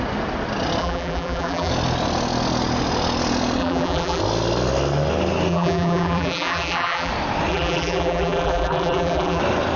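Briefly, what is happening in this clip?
Heavy diesel trucks, Renault T-Range tractor units among them, driving past one after another, engines pulling away with revs rising through the gears.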